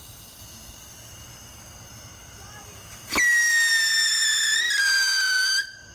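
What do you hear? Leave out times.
Whistling Pete firework fountain: a quieter hiss of the lit fuse.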